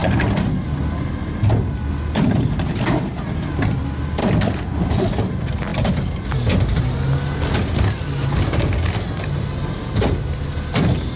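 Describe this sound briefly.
Mack front-loader garbage truck's diesel engine running as it creeps along, with frequent metallic clanks and bangs from the Curotto Can and loading forks.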